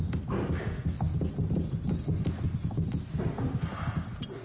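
Steel hand-plane blade rubbed flat on an oil stone in quick, rhythmic back-and-forth strokes, taking the burr off its back face after the bevel has been honed. The strokes stop shortly before the end.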